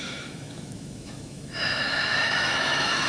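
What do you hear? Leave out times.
A person breathing slowly and audibly: two long breaths.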